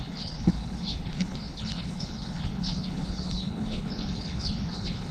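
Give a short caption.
Small birds chirping over and over, over a steady low hum.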